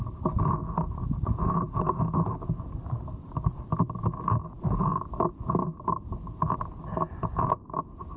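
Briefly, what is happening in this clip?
Snowboard sliding and carving over packed, tracked snow: a continuous rumble with rough, chattering scrapes from the base and edge. Wind buffets the microphone.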